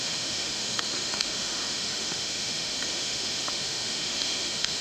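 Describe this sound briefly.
Steady rushing of a high waterfall falling about 62 metres into a pool, heard as a dense, even hiss. A few brief, faint ticks are scattered through it.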